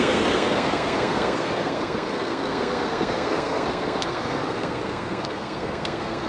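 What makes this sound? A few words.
stream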